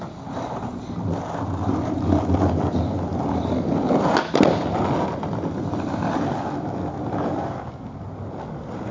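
Skateboard wheels rolling over rough asphalt, growing louder as the board approaches, with one sharp clack of the board about halfway through, then rolling on and fading away.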